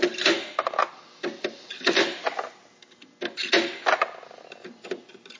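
Chrome quarter-inch drive deep sockets being set onto the posts of a socket tray one after another, making a series of sharp metallic clicks and clinks with short quiet gaps between them.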